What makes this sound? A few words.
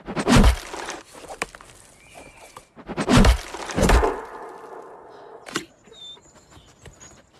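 tomahawk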